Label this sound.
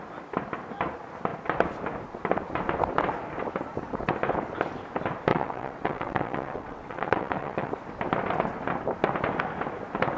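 fireworks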